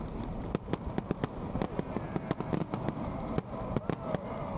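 Aerial fireworks display: a rapid, irregular series of sharp bangs and crackling pops, several a second, over steady background noise.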